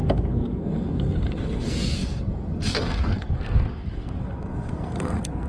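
Wind buffeting the microphone over water lapping at a kayak, with two short splashy rushes about one and a half and two and a half seconds in as a redfish is let go back into the river.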